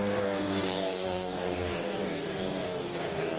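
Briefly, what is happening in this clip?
Several sand-track racing motorcycles, single-cylinder methanol-burning engines, running hard as they race round the bend. Their engine notes overlap and drift slowly up and down in pitch.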